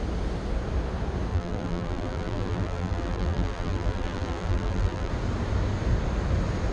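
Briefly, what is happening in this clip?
Steady noise of ocean surf washing below a seawall, mixed with wind on the microphone.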